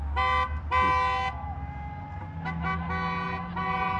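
Passing cars honking their horns: two blasts in the first second and a half, then three shorter toots about a second apart near the end, over the low rumble of traffic driving by.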